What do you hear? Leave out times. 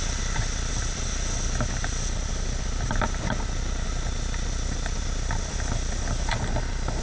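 Steady low rumble of wind and road noise picked up by a camera on a moving bicycle, with a few sharp clicks.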